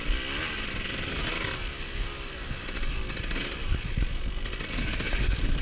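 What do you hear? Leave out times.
Off-road dirt bike engine running and revving, its pitch rising and falling as it is ridden.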